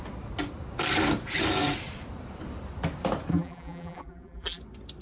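Cordless drill-driver running in short bursts as it backs screws out of a wooden crate, followed by a few sharp clicks and knocks.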